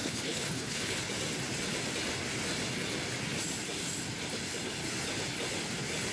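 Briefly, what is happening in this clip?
A freight train of tank cars rolling past close by: a loud, steady noise of steel wheels running on the rails.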